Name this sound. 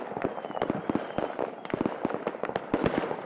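fireworks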